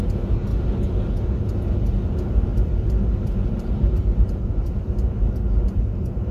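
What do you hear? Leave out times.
A car driving along: a steady low rumble of engine and road noise that carries on without a break.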